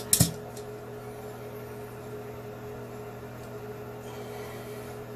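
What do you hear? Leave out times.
Scattered clicks, knocks and light metallic clanks of a wrench and fittings as a sink's water supply lines are unscrewed from the wall shutoff valves.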